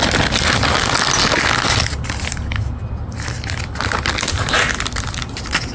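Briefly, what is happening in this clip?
Thin plastic packaging crinkling and rustling as a clear zip-lock bag of accessories is opened and handled.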